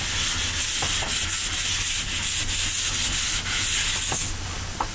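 Handheld whiteboard eraser wiping marker off a whiteboard: a dry, hissy rubbing in quick repeated strokes that stops about four seconds in.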